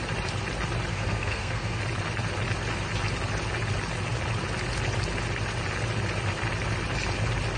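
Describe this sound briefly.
Sliced pork and onions sizzling as they fry in a pan.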